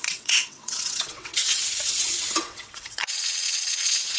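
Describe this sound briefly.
A bristle brush scrubbing the body of an antique cast-iron hand plane coated in cleaner.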